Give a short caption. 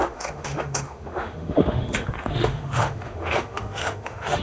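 Close-miked biting and chewing of crisp food, potato chips and fresh lettuce, with many sharp, irregular crunches.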